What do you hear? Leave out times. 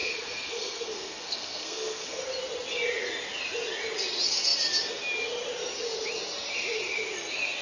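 Natural ambience of birds calling.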